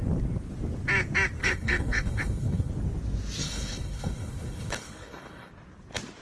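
A quick run of about six duck quacks over wind noise. Then, near the end, two shotgun shots about a second apart, fired at mallards flying over the decoys.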